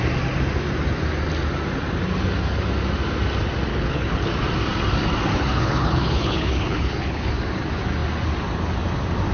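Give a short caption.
Tractors and cars driving past one after another: the low drone of tractor diesel engines under the hiss of tyres on a wet road, each swelling and fading as a vehicle passes.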